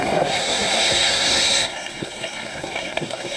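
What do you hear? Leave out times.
Underwater sound through a diver's camera.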